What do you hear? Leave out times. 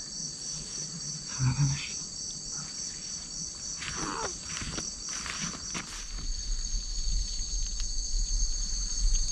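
Night chorus of crickets and other insects.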